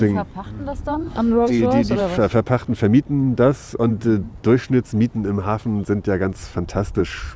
Wem gehört das Land? Was ist sein Preis? Die Besitzverhältnisse im Hafen.
Hamburg, Germany